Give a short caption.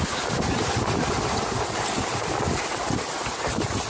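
Wind buffeting the microphone over the sound of surf on the shore.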